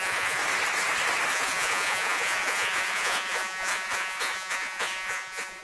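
Audience applauding, a dense round of clapping that dies away near the end.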